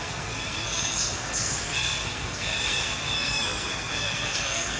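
Birds calling in the trees: short, high chirps and quick down-sweeping whistles, repeated several times, over a steady low background hum.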